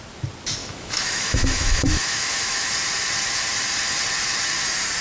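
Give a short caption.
LEGO Technic Power Functions electric motors driving the vehicle's gear train and four-wheel-drive driveline, a steady high whine with gear rattle.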